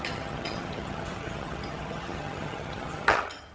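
Spoon clinking lightly against a bowl a few times, then a louder knock near the end, over a steady low hum.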